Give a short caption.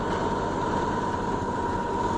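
Steady machine noise with a constant high whine running through it, unchanging throughout.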